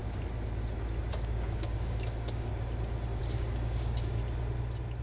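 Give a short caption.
MAN TGX truck's diesel engine running with a steady low rumble as the truck drives slowly.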